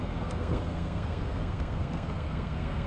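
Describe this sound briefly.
Wind and road noise from riding along a road on a moving vehicle.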